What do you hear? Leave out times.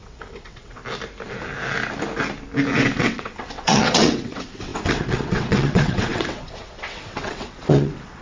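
Handling noises at a workbench as parts of an old handheld vacuum cleaner and tools are picked up and set down: scattered clicks and rustling.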